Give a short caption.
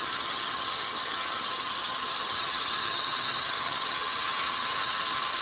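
Sawmill log band saw cutting through a teak log: a loud, steady, high-pitched whine of the blade running through the wood, unbroken throughout.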